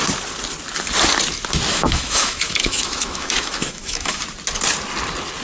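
Footsteps crunching through dry leaves and undergrowth, with an irregular crackle of twigs and branches brushing past, and two sharper snaps about one and a half seconds in.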